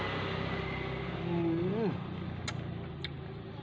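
A man eating with his mouth full lets out a drawn-out 'mmm' that rises sharply at the end about two seconds in, over a steady low rumble that fades soon after. Two sharp clicks follow near the end.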